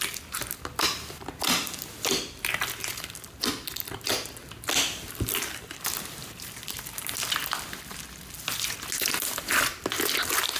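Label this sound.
slime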